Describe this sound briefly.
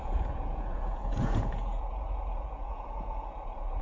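1/10-scale RC crawler's 550-size electric motor and drivetrain whining steadily as it crawls over cracked dry mud.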